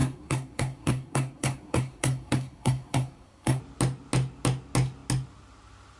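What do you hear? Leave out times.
Small hammer tapping a thin metal axle into a plastic propeller resting on a wooden block.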